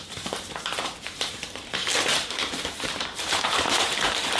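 Newspaper and plastic bag crinkling and rustling in irregular crackles as a newspaper-wrapped bundle of vegetables is handled and unfolded by hand.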